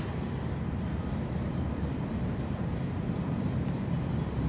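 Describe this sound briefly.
Steady low rumble of a large engine.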